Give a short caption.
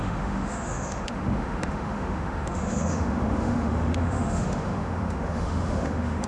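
Steady, distant jet rumble of a British Airways Airbus A320neo with its Pratt & Whitney geared turbofans descending high overhead, while small birds chirp repeatedly in short, high, quick calls.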